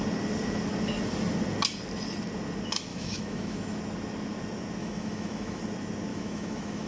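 Steady mechanical hum of kitchen equipment, with two sharp clicks about one and a half and two and a half seconds in: a metal knife blade knocking on the granite counter as the millefeuille is sliced.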